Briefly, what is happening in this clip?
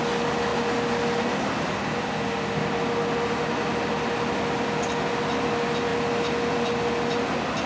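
Steady running of a mobile crane's diesel engine.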